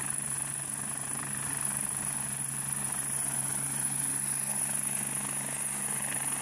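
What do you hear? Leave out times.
Agusta A109K2 helicopter running on the ground, its twin turboshaft engines giving a steady high turbine whine over the rotor noise.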